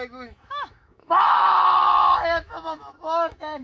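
A person crying and wailing in distress: short broken cries, then one long loud wail lasting about a second, then more sobbing cries.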